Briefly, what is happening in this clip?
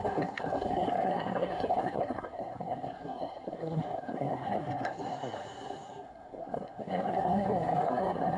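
Scuba diver breathing through a regulator underwater.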